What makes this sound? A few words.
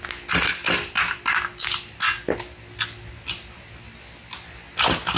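socket wrench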